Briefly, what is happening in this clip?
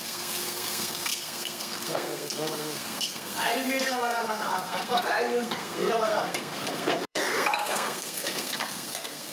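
Paneer cubes and onion sizzling in hot oil in a large iron kadai, stirred and tossed with a flat metal spatula that scrapes and clinks on the pan. The sizzling is continuous, with two very brief dropouts.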